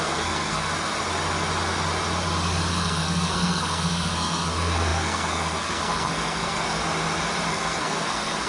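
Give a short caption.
Hot air rework station blowing steadily over a laptop motherboard to melt the solder on a RAM power supply chip. It is a constant rush of air with a low hum.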